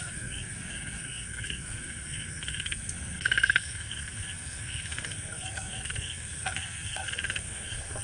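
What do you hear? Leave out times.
A night chorus of frogs calling in repeated pulsed bursts over a steady trill of crickets and insects, with a few louder calls standing out.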